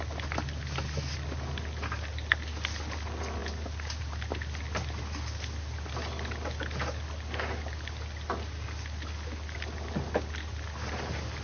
Muck, Small Isles, Scotland - Above, Submerged and Within Muck Bay (aerial & hydrophone)
3-channel recording with a Sound Devices MixPre-3, a mono Aquarian Audio h2a hydrophone and a stereo pair of DPA 4060s